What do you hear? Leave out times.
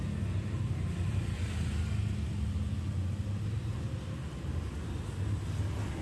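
Steady low rumble of street traffic and engines.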